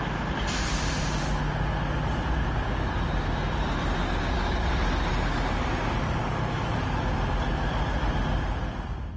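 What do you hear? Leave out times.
TransPennine Express diesel train at a station platform, its engine running steadily.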